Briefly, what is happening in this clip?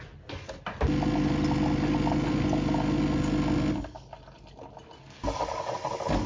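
De'Longhi pump espresso machine in use: a run of clicks and knocks as the machine and cup are handled.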